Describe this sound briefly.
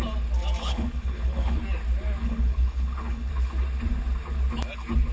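Wind buffeting the camera microphone aboard a small boat on choppy water: a steady, gusting low rumble, with water slapping the hull and a few scattered knocks.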